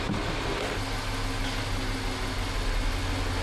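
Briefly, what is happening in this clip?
A few sharp knocks and clicks.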